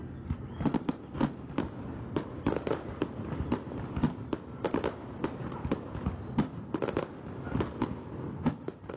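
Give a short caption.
Aerial fireworks display: a rapid, irregular string of sharp bangs and crackles over a continuous background din.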